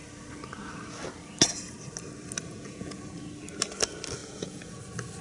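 A few light clicks and taps on an air horn canister and its plastic horn as it is handled against the rabbit's face. The sharpest click comes about one and a half seconds in, with a quick cluster of smaller ones near the middle.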